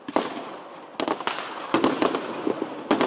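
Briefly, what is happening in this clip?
Fireworks display.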